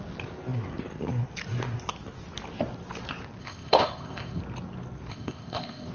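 Close-miked eating sounds: chewing and wet mouth smacks of buckwheat dhido eaten by hand. About four seconds in, one sharp metallic clink as a small brass bowl knocks against the brass plate while it is tipped.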